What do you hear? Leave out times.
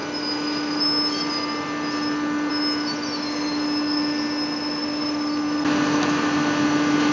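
Date-processing machinery running with a steady hum and wandering high-pitched squeals over it.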